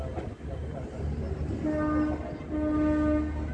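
Train rolling slowly with a steady low rumble while a train horn sounds a steady note: a held blast ends right at the start, then two short blasts follow about one and a half and two and a half seconds in.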